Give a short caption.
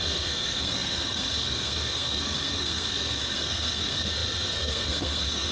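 A passenger train rolling with a low rumble that builds.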